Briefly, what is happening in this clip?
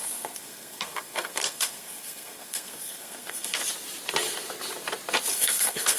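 Paper pages and card tags of a handmade journal being handled and turned.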